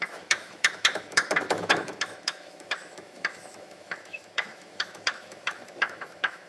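Chalk writing on a blackboard: an irregular run of sharp, light clicks and taps, several a second, busiest about a half to one and a half seconds in.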